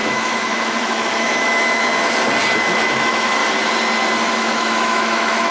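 Robomann 361 robot vacuum cleaner running at maximum suction: a steady whir of its suction fan with a constant high-pitched whine over it.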